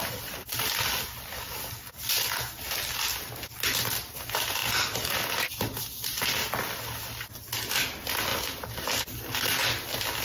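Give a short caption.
Soft white chalk blocks crunching and crumbling as hands squeeze and break them apart in a heap of chalk powder.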